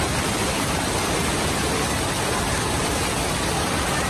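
Water pouring and splashing steadily from the spouts and tipping bucket of a water-park play structure, a continuous rushing hiss.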